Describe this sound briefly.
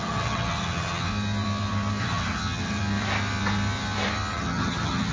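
Electric hair clippers running with a steady low hum while taking bulk out of a man's hair, with a few faint clicks.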